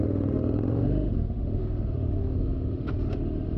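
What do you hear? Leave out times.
Husqvarna Nuda 900R's parallel-twin engine running and pulling away, its revs climbing in three bursts of acceleration.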